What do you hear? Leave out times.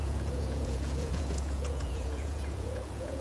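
A pigeon cooing, a repeated phrase of soft low notes.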